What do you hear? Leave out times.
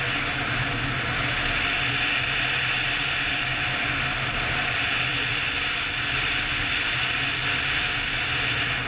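Steady rush of wind and engine and road noise from a BMW motorcycle cruising at highway speed, with wind noise on the bike-mounted microphone.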